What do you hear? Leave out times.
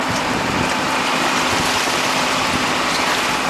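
A boat's engine running steadily, a constant low hum under a wash of wind and sea noise.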